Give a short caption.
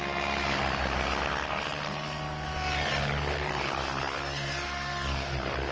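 Mikado Logo 700 electric RC helicopters flying 3D aerobatics: a continuous whir of rotor blades and drive that sweeps up and down in pitch again and again as they flip and pass.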